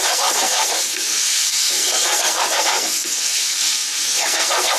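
Chopped bacon sizzling as it fries in a saute pan, turned over with tongs in three spells of scraping and clicking against the pan.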